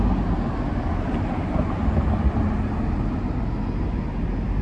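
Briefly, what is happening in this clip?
Road traffic on a city street.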